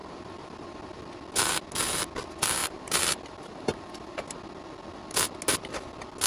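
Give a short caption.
Electric arc welding done in short bursts, like a run of tack welds.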